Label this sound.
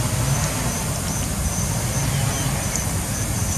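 insect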